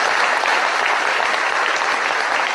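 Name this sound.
audience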